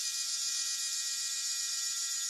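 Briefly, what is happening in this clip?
Heavy-duty servoless landing-gear retract with metal gearing running.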